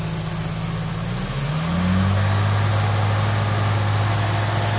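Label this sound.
car engine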